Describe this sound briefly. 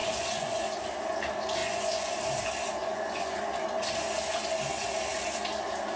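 Tap water running steadily into a bathroom sink and splashing as a face is rinsed of foaming cleanser.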